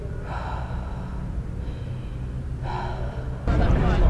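Two slow, heavy breaths from the silent caller on the phone, about two and a half seconds apart, over a low steady hum.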